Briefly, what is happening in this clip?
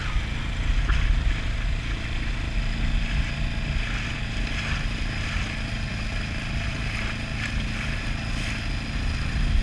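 Suzuki DF6 single-cylinder four-stroke outboard motor running steadily under way, pushing a small inflatable boat, with low rumble from wind and water.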